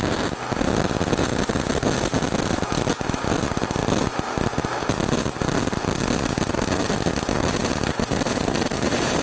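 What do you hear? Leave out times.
Spray-transfer MIG welding arc from an ESAB Rebel 235 running at about 290 amps and 26 volts on 95% argon/5% oxygen shielding gas: a steady, dense hiss with a slight crackle, which the welder takes for a sign that the arc length is just barely short.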